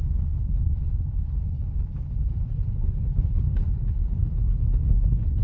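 Steady low road and engine rumble heard inside the cabin of a moving car, with a few faint ticks.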